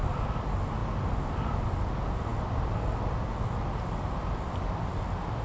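Steady outdoor background noise with a faint, constant high-pitched whine.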